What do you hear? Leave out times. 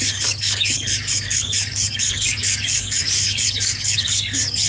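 Budgerigar chicks begging in the nest while the hen feeds them.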